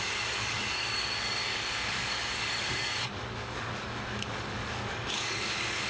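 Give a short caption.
Milwaukee M12 Fuel 1/4-inch hex impact driver running free with no load.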